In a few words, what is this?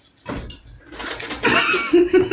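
laughter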